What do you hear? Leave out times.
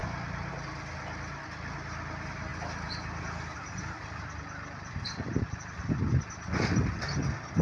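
Front-loader farm tractor's engine running steadily at work.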